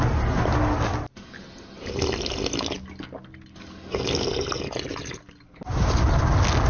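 A person drinking water from a bottle, with a few gulps and swallows. A steady low hum drops out about a second in and comes back near the end.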